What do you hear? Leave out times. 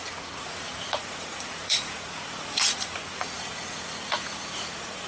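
A spoon clinking and scraping against a glass jar and glass dish as chilli pickle is spooned into the jar: irregular sharp clicks, a few much louder than the rest.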